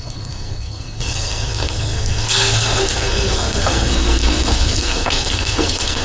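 Pieces of fish coated in a rice-flour, cornflour and egg batter deep-frying in hot oil: the sizzling starts about a second in, grows louder about a second later, then goes on as a steady hiss with scattered crackles.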